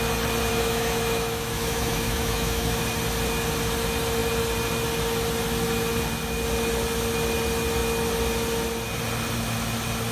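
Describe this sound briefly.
Electric walk-behind shotblaster running as it blasts hard-troweled concrete: a faint, even machine hum with a constant whine, without a break.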